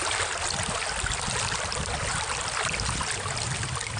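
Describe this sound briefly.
River water flowing steadily over a shallow, rippled run: an even rushing hiss, with a low rumble underneath that swells and fades.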